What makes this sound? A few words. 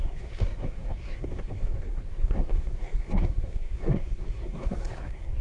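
water lapping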